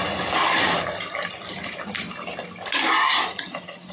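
A steel ladle scoops thick, wet mashed ridge gourd from a metal pot into a steel bowl: soft wet plops and scrapes, with one sharp metal clink about three seconds in.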